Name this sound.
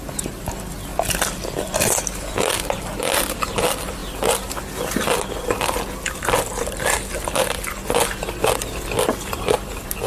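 chewing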